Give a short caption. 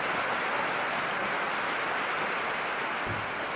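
A large audience applauding.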